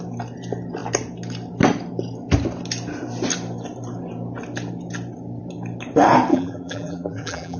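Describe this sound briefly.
A person chewing and eating spicy instant noodles close to the microphone.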